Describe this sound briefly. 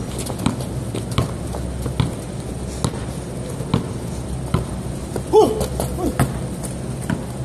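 A basketball dribbled on a concrete court.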